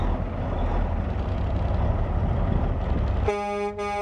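Caterpillar 3406 inline-six diesel of a 1990 Peterbilt 378 semi running at idle with a low rumble. About three and a half seconds in, the truck's horn sounds a steady pitched blast that is still going at the end.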